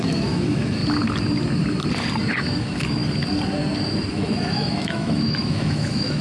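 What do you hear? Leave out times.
Crickets chirping steadily in a high, pulsing trill over a steady low rumble. A metal spoon clinks a few times against a metal camping pot of soup.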